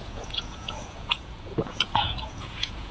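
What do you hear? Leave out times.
Close-miked eating sounds: a person biting and chewing braised, sauce-glazed meat, with many small wet clicks and smacks and a few louder bursts of mouth noise.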